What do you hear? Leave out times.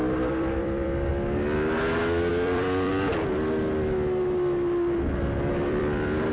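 Aprilia RSV4 Factory's V4 engine through an SC-Project CRT exhaust, heard from on the moving bike with wind rush underneath.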